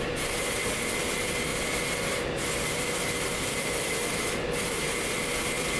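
Steady scratchy rubbing noise, like something being rubbed or sanded, that breaks off briefly about every two seconds.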